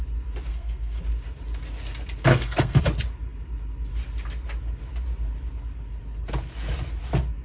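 Notepads and papers being handled and put away off to the side: two short bouts of rustling with light knocks, a little after two seconds in and again near the end, over a steady low electrical hum.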